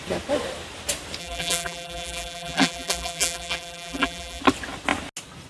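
Hands sorting a net catch of small shrimp and debris in basins of water: a scatter of sharp, irregular clicks and knocks, the loudest about two and a half seconds in.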